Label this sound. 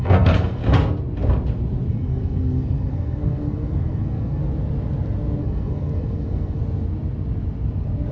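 wheel loader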